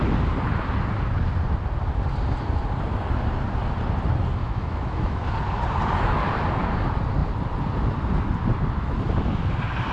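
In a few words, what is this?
traffic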